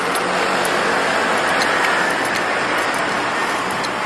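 Steady hiss of street traffic, with no single vehicle standing out.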